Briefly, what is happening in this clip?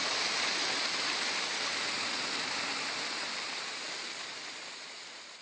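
Waterfall on a mountain stream, water rushing steadily.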